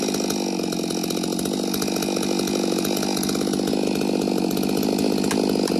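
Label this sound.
chainsaw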